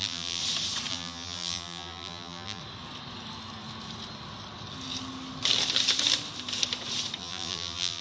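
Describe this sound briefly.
Automatic car wash heard from inside the car: water spray and spinning cloth brushes pattering and slapping against the body and windows, swelling louder several times.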